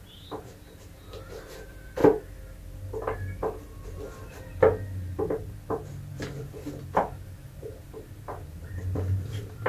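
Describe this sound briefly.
A tarot deck being shuffled by hand.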